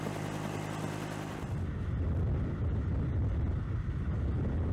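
Helicopter rotor and engine noise, steady and droning. About one and a half seconds in it changes to a deeper, heavier rumble with the upper hiss dropping away, as heard from inside the helicopter's cabin by the open door.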